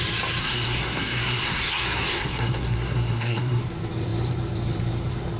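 Water poured onto hot fried dal and masala in a pressure cooker, hissing and sizzling loudly and then dying down over a few seconds while a wooden spoon stirs it; a few sharp knocks on the pot near the end.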